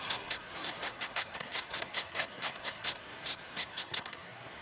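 Hand ratchet clicking as a dash screw is backed out, a rapid run of sharp clicks at about five a second that stops a little over four seconds in.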